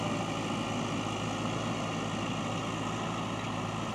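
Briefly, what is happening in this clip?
JCB backhoe loader's diesel engine working as the front bucket pushes into and scoops soil.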